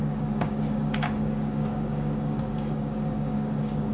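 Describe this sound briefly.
A handful of short, sharp computer mouse clicks, scattered and irregular, over a steady low electrical hum.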